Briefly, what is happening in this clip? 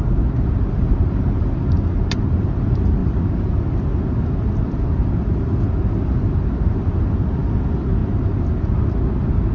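A car driving along the road: a steady low rumble of tyres and engine.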